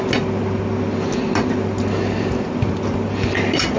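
A few faint, sharp clicks of a metal fork touching a nonstick frying pan as grated potato is pressed flat, over a low steady hum.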